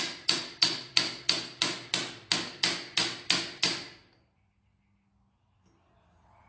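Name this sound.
hammer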